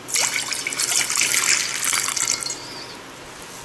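Water poured from a metal pitcher into a basin, splashing. It starts suddenly just after the beginning and runs about two and a half seconds before trailing off.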